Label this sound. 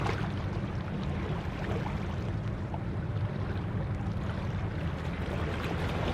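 boat engine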